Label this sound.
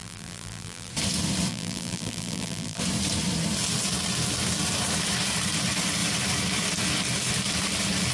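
water tap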